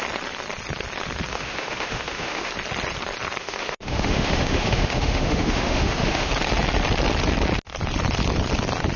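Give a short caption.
Rain falling steadily on floodwater and a wet road, an even hiss. The sound breaks off abruptly several times between takes.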